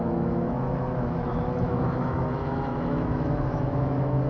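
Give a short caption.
Several GT4 race cars' engines running hard at racing speed, a pack of cars circulating with overlapping engine notes rising and falling as they accelerate, shift and lift.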